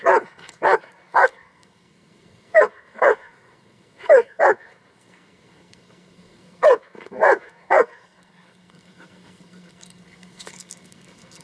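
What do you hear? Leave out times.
German shepherd barking.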